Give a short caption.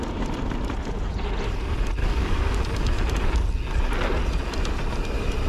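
Wind buffeting an action camera's microphone with tyre roar and rattling from a Canyon Torque mountain bike riding fast down a dirt freeride trail.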